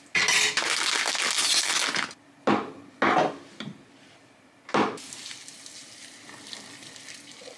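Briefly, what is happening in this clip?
A kitchen cleaver chops through enoki mushrooms and a block of tofu, striking a wooden cutting board in a few sharp knocks.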